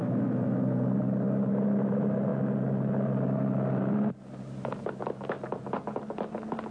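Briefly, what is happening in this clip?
Car engine running steadily, its low drone shifting slightly in pitch now and then.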